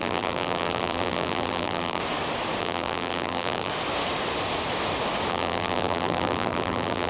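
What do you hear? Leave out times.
Ocean surf breaking on a sandy beach and washing up the shore.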